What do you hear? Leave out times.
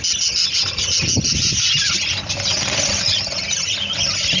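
A flock of budgerigars chattering nonstop, a loud, dense mass of high chirps and warbles from many birds at once.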